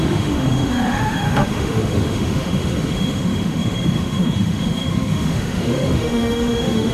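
Steady whirring engine noise, with a drone that wavers slowly in pitch.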